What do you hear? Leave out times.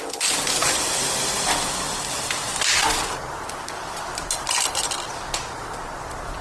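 Irregular sharp clicks and light clattering knocks.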